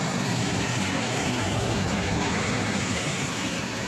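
Steady rushing noise, with a Manx Electric Railway electric tramcar running over a stone viaduct at a distance; a low hum fades out about half a second in.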